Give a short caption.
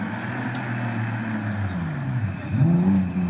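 A rally car's engine running and revving.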